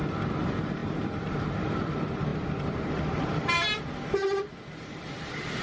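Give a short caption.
A bus heard from inside the cab, running along the highway with a steady engine and road rumble.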